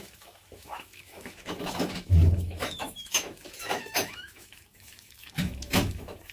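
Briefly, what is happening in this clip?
Young corgi puppies eating soaked kibble mush from shared bowls: scattered short wet smacks, licks and clicks against the bowls.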